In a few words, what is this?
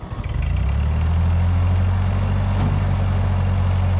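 tractor engine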